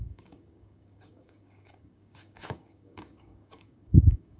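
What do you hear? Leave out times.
Oracle cards being shuffled and handled: a run of light clicks and card rustle.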